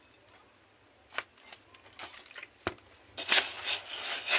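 Roasted chickpeas clicking and rattling as a slotted steel ladle stirs them in a plastic basin, mixing in a poured liquid. A few scattered clicks at first, then a dense rattling from about three and a half seconds in.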